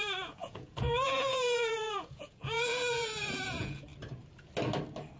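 Newborn baby crying: three long wails, each a little over a second, with short breaths between. A brief knock follows near the end.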